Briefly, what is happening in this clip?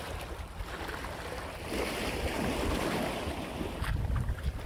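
Small waves washing and lapping over a pebble shore.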